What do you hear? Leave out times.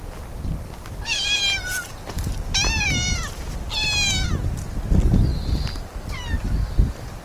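Tabby cat meowing.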